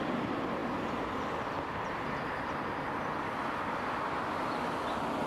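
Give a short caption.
Steady rumble of motor traffic.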